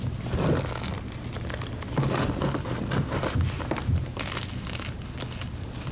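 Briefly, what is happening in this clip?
Pressed gym chalk blocks being crushed and crumbled by hand: dry, irregular crunching and crackling of chalk pieces breaking.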